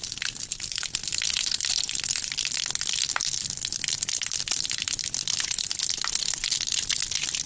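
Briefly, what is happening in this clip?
Water splashing and spattering onto wet concrete, a dense steady crackle of drops.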